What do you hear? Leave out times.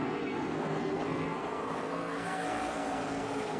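A pack of NASCAR Truck Series race trucks running at racing speed, their V8 engines blaring continuously with pitch rising and falling as they circle.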